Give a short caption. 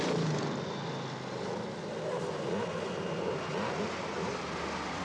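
Dirt bike engines running and revving, mixed with the engine of an open off-road vehicle driving across grass.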